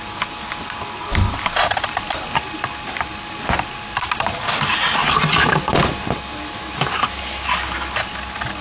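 Scattered light clicks and taps of small hard objects being handled, irregular, with a louder knock about five and a half seconds in.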